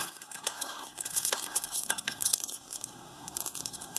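A long strand of glass pearls being handled, its beads giving irregular light clicks and rattles, with a sharper click just after the start.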